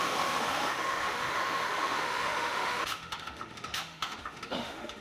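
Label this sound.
air tool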